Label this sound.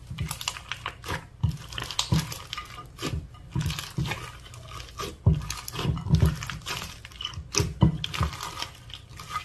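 slime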